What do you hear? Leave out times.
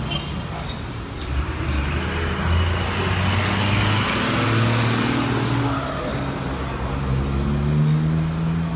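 Road traffic.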